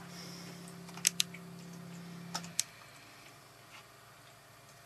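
Cat biting and chewing blades of cat grass: a few small crisp clicks and crunches, over a steady low hum that stops about halfway through.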